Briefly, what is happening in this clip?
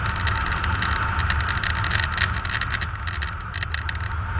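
Wind rushing over the camera microphone of a paraglider in flight, a steady rush with low buffeting rumble.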